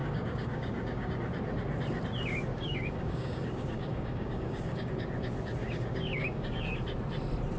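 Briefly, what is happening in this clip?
A dog panting in a quick, steady rhythm, with short bird chirps coming in now and then over it.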